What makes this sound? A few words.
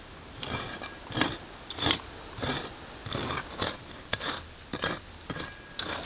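sweeping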